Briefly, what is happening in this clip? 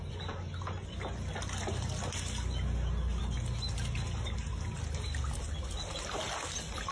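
An owl bathing in a metal basin of water: splashing and beating its wings in the water in several bouts, with quieter moments between them, over a steady low rumble.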